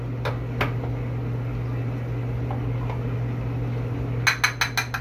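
A cup scooping thick soup and knocking against a glass bowl. There are two light clicks about half a second in, then a quick run of about six taps near the end, over a steady low hum.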